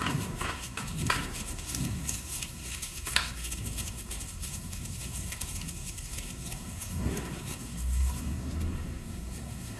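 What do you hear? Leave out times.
Scattered light clicks and taps as gloved hands handle wires and small fittings on a two-stroke dirt bike engine with its cylinder head off.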